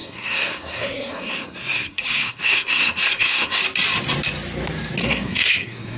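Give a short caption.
Steel parts handled and worked by hand: clinks and knocks of metal on metal.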